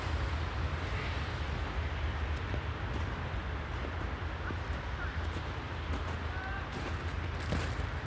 winter night in front of Marienkirche, Aporee workshop
radio aporee sound tracks workshop GPS positioning walk part 7, front of Marienkirche